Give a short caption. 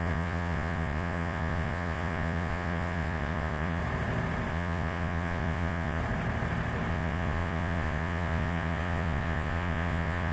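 A diesel railcar's engine idling steadily: a low, even hum with a fainter drone higher up that does not change.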